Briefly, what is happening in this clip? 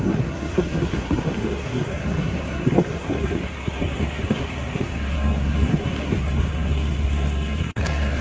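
A boat's engine running steadily under way, a low drone.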